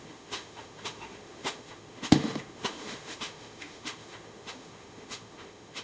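A steady ticking, about two sharp ticks a second, over a faint low hum, with one much louder knock about two seconds in.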